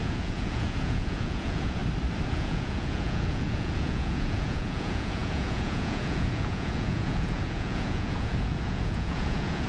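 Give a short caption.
Steady, loud outdoor wind noise buffeting the microphone, heaviest in the low rumble, mixed with the wash of sea surf.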